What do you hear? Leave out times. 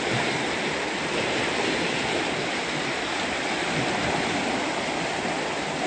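Muddy floodwater rushing and churning in a swollen stream past a collapsed earthen bank: a steady, unbroken rush of water.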